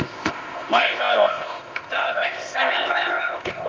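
Men shouting and calling to each other during a five-a-side football game, with a few sharp knocks of the ball being kicked, the last one near the end.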